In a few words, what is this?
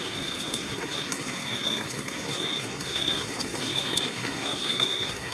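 cricket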